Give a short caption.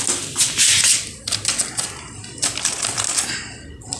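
Quick, irregular clicks and scratchy taps from a young ringneck parakeet moving about on a hand over newspaper, its beak and claws working against skin and paper.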